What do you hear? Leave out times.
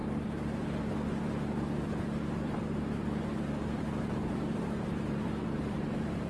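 Steady drone of a training ship's engines and machinery heard on deck: a constant low hum under a broad rushing noise that holds level throughout.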